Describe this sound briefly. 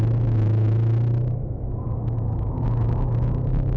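Subaru Legacy Turbo's turbocharged flat-four engine pulling under load, heard from inside the cabin.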